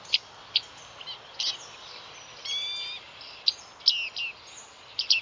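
A flock of bearded reedlings (bearded tits) calling: a run of short, sharp high call notes from several birds, with one longer call of several stacked tones about two and a half seconds in. The calls come faster and closer together near the end.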